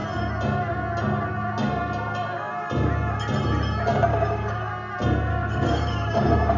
Mang gi Rimdro(puja), Dho Jaga Lama, Phaduna DSP center, Choki Yoezer, M-5